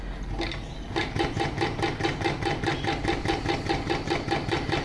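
ProSew 1933B industrial walking foot sewing machine stitching zipper tape to fabric at a slow, steady pace. An even run of mechanical ticks, about five a second, begins about half a second in.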